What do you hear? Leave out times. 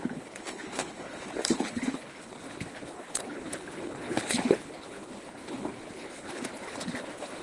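Knife whittling thin wooden pegs: scattered sharp clicks and scrapes as the blade cuts the wood, over a steady background wash of water.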